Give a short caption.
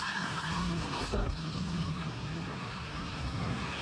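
Motorcycle riding at freeway speed: a dense rush of wind and road noise on the bike-mounted microphone.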